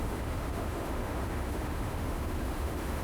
大園區後厝里, Taoyuan City - Next to the airport
Next to the airport, wind, take off
Zoom H2n MS+XY